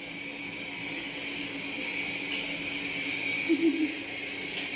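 A steady machine hum with a constant low tone and a hiss. A short vocal sound comes in nearly four seconds in.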